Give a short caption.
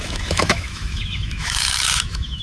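Handling noise as a soft measuring tape is taken out and unreeled.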